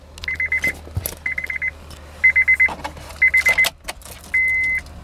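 2012 Honda Pilot's dashboard warning chime beeping in half-second bursts about once a second: four rapid trilling bursts, then a plain steady beep about four and a half seconds in. Keys jangle and click in between.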